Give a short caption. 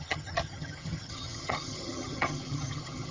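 Meat cleaver chopping down onto a plastic cutting board.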